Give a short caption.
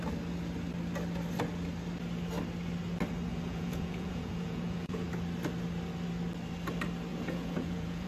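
Paper grocery bag rustling and items being set down on a table.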